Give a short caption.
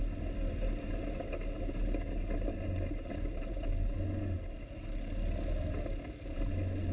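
ATV (quad) engine running steadily while riding a rough dirt trail, its note wavering a little with the throttle, over a heavy low rumble with occasional knocks as the machine rides over the bumps.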